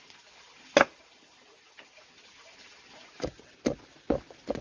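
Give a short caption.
Cleaver chopping on a thick wooden block.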